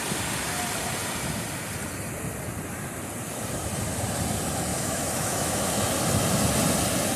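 Ocean surf breaking and washing up onto a sandy beach, a steady rushing that swells louder about two-thirds of the way through as a wave foams in close by, with wind rumbling on the microphone.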